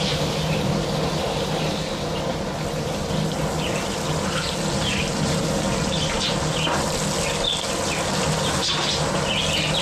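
Steady sizzling of striped bass pieces frying on a propane-fired griddle, with the burner's low steady hum beneath. Birds chirp in the second half, and there are a few light clinks as pieces are lifted with metal tongs.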